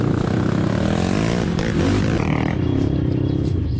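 An off-road vehicle's engine running hard on a dirt trail, its pitch rising and falling with the throttle.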